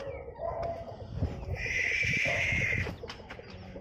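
Birds calling: low cooing early on, then a loud harsh screech lasting about a second.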